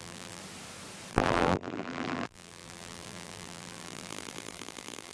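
Aircraft radio and intercom static hissing steadily in the headset between transmissions. A brief louder burst of static comes about a second in, and faint rapid ticking joins in near the end.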